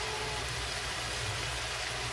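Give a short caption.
Marinated beef strips searing in olive oil in a frying pan, sizzling steadily.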